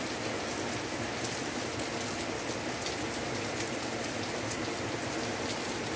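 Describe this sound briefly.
Heavy rain pouring steadily: a dense, even hiss with the ticks of individual drops landing close by.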